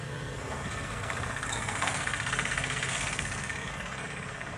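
Pencil scratching along paper as a line is drawn against a plastic set square, swelling to its loudest around the middle and fading toward the end, over a steady low hum.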